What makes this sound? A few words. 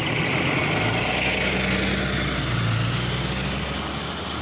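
bus engine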